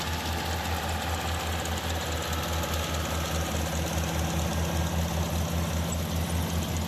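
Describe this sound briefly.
Kubota R1-551 rice combine harvester running steadily under load as it cuts and threshes rice: a continuous low engine drone with a fast, even chug.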